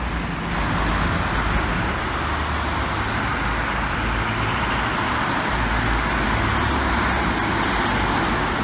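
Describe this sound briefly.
Road traffic on the street, cars passing over a steady low hum.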